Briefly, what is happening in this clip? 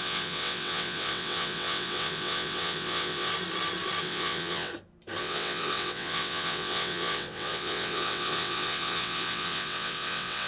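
LEGO Technic electric motor whirring through its plastic gear train as it turns the bending turntable against a wire.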